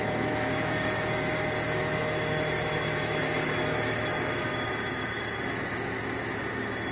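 Mobile crane's engine running steadily while it holds a lifted modular building section, with a steady high whine over the rumble that stops near the end.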